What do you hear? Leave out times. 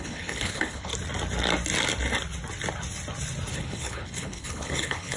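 Several Jindo puppies eating dry kibble from plastic bowls at once: a dense, irregular crackle of many small crunches and clicks.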